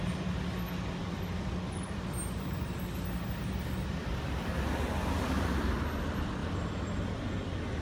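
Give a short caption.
Street traffic.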